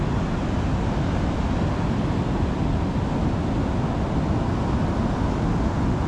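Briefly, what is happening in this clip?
Steady outdoor beach ambience: surf and wind, with road traffic mixed in.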